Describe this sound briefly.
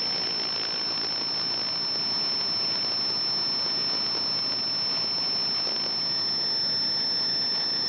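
Helicopter's turbine engines and rotor running, heard from inside the cabin: a loud, steady whine with one constant high tone over a dense rushing noise.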